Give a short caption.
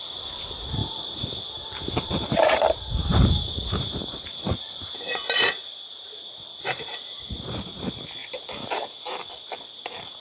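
A metal pot lid clanks against an aluminium pot.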